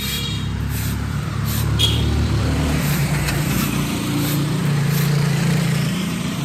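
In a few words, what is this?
broom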